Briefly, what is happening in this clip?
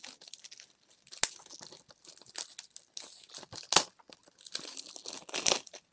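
Plastic wrapping being torn and peeled off a Blu-ray case: irregular crinkling and tearing with scattered sharp clicks.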